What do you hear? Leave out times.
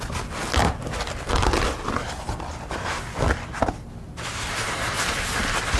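Roll of paper towel being handled and unrolled: soft rustling of the paper broken by a few sharp crackles.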